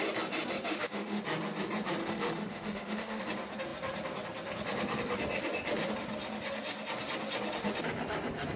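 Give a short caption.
Belt grinder running with a steady hiss and a faint whine while a wooden handle is ground against its contact wheel.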